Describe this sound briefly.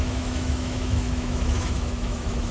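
Bus engine and road noise heard from inside the bus: a steady low rumble.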